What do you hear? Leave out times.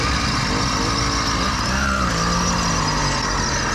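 80cc two-stroke motorized-bicycle engine running, its pitch shifting up and down.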